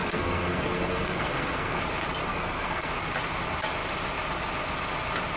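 Light, scattered metallic clicks and ticks of an Allen key working a bolt on a bicycle stem, about seven in all, the sharpest about three and a half seconds in, over a steady low background rumble.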